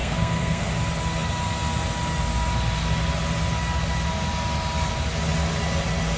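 Heavy construction machinery running steadily: a low engine hum with a steady high whine over it.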